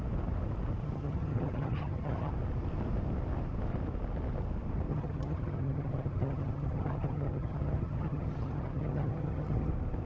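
Steady, heavy wind noise buffeting the microphone of a camera on a moving RadRover electric bike. A faint steady hum joins about eight and a half seconds in.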